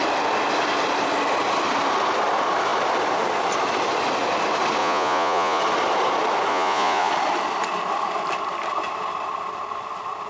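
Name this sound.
train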